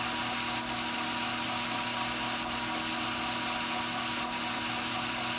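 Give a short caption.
Strauch Mad Batt'r electric drum carder running steadily, its motor giving an even hum with a faint whine.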